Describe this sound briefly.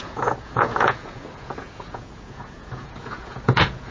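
Bench woodworking sounds.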